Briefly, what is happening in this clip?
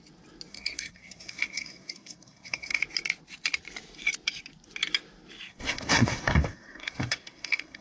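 Crinkling and rustling, like someone moving against foil-jacketed flex duct and attic insulation.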